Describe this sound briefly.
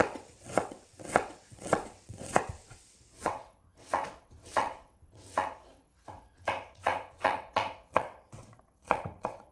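Domestic ducks quacking in a quick loud run of about six calls, with a couple more a moment later.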